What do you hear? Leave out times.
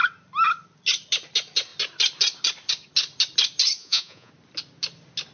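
Baby monkey crying.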